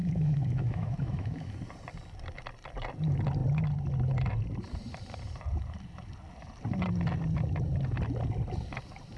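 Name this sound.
scuba regulator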